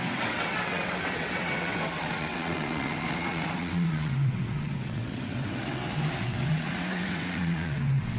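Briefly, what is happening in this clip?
Vehicle engines revving hard again and again, the pitch rising and falling with each push, as a four-wheel-drive pickup tows a loaded lorry through deep mud.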